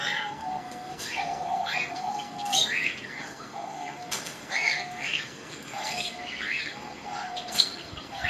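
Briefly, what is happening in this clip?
Many caged aviary birds chirping and calling. Short high chirps come thick and irregular over a lower call that repeats steadily underneath.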